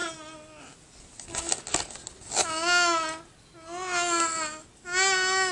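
A young girl's voice making four drawn-out, high-pitched wordless sounds, each under a second long, with short gaps between them.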